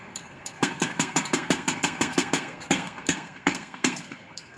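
Fast, even percussive beats start about a second in, at roughly six strikes a second. Near the halfway point they slow to about three a second.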